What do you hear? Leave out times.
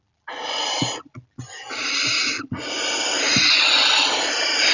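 Barn owl chicks giving harsh, rasping hiss calls.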